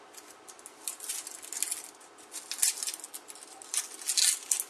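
Dry onion skin crackling and rustling in irregular bursts as an onion is peeled by hand and trimmed with a chef's knife over a wooden cutting board. One sharp knock comes about two and a half seconds in.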